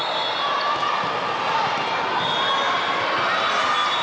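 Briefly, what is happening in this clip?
Loud, continuous din of a volleyball match in a large sports hall: crowd chatter and shouting throughout, with short high squeaks scattered through it and occasional sharp thumps of the ball being struck.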